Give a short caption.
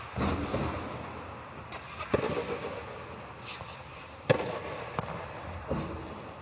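Tennis balls being struck by a racket and bouncing on a hard indoor court.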